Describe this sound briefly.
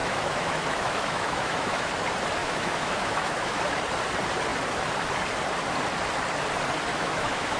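Small waterfall cascading over stepped rock ledges into a shallow stream: a steady, even rush of water that does not change.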